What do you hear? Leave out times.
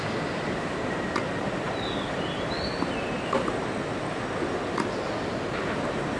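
Tennis rally.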